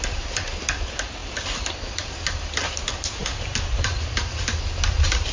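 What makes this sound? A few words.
tapping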